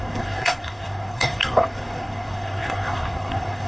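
Two metal spoons mixing a creamy salad in a glass bowl, clinking sharply against the glass a few times, over a steady low hum.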